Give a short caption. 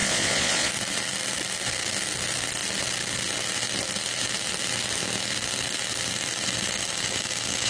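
Miller Spoolmate 100 spool gun MIG-welding aluminium with 4043 wire under pure argon.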